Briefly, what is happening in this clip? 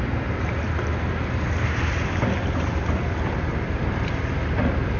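Cargo ship's engine running with a steady low rumble as the ship passes close by.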